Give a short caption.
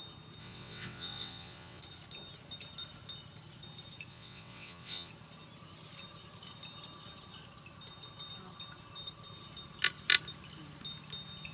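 Outdoor ambience of rapid, high-pitched chirping from small wildlife, fairly faint and continuous.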